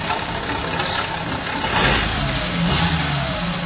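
Maruti Zen VX car engine running, heard close at the tailpipe, with the revs raised briefly about two seconds in and falling away again.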